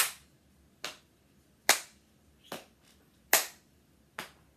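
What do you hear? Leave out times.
A child clapping a steady rhythm by hand.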